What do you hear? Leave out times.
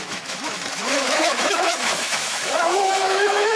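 Battery-electric RC speedboat at full speed on a 6S lipo setup: the motor and surface-running prop give a high whine that rises and falls in pitch with each pass and throttle change, over the hiss of the spray. There are several loud surges.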